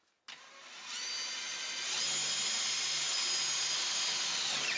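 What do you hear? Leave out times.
Cordless drill with a step bit boring through a car's bare sheet-metal floor pan.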